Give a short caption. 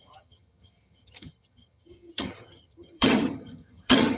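Hammer blows on steel fittings under a railway coach.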